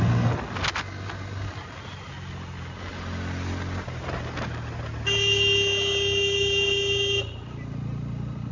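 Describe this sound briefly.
Motorcycle engine running on the throttle.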